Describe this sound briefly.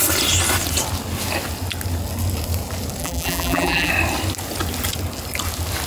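A man eating charcoal-grilled clams close to the microphone: chewing and slurping.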